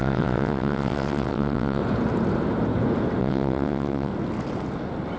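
Steady wind noise on the microphone over open water: a constant low hiss and rumble with no distinct events.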